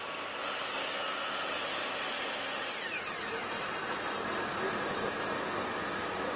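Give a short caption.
Bosch GTS 10 XC table saw running with its blade cutting wood.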